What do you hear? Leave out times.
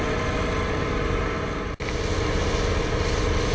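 Motorboat engine running steadily under way.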